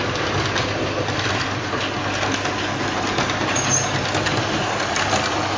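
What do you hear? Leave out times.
Märklin H0 model trains running on metal M-track: a steady rolling rush peppered with small clicks of the wheels over the rail joints and points.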